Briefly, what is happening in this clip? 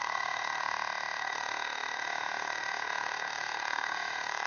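Ferrex battery-powered mini air compressor running steadily as it pumps air into a football.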